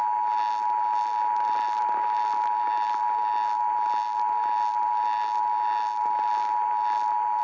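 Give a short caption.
Emergency Alert System activation heard over AM radio through the radio's speaker.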